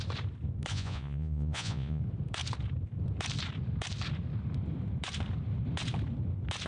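A suppressed rifle fired shot after shot, about one every half to three-quarters of a second, in pairs aimed at each target.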